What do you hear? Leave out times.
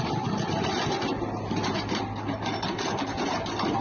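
SSI SB43 hydraulic breaker on a Hyundai R-80 excavator hammering rock: a rapid, continuous run of chisel blows over the excavator's diesel engine running under load.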